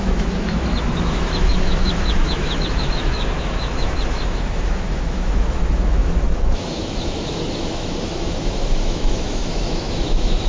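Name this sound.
bird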